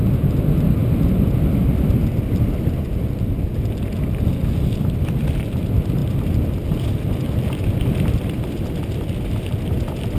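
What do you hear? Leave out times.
Steady low rumble of a mountain bike rolling down a dirt and gravel road: wind buffeting the camera's microphone and tyres on loose gravel.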